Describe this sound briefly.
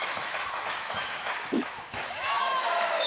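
Indistinct voices in a handball hall.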